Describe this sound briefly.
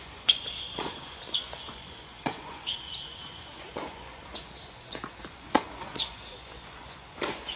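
Tennis rally on an indoor hard court: sharp pops of racket strings striking the ball and the ball bouncing, about a dozen in all.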